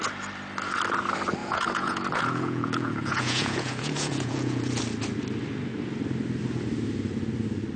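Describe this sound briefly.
Dirt bike engine revving up and down, its pitch shifting.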